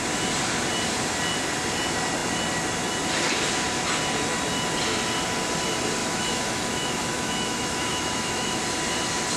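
Steady machinery hum of a steel-coil slitting line, with a few thin steady whining tones over it and a brief hiss about three seconds in.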